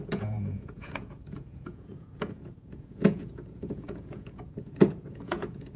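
A screwdriver turning a screw in a computer's metal chassis: irregular small clicks and taps, with a few sharper knocks in the second half.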